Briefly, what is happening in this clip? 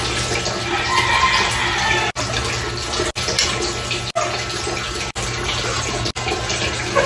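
Water running, a steady rushing noise over a low steady hum.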